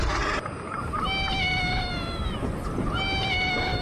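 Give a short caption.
Domestic cat meowing: a run of short, higher mews.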